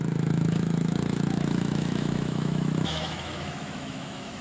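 A vehicle engine running close by, steady and loud, cutting off about three seconds in and leaving a quieter hiss.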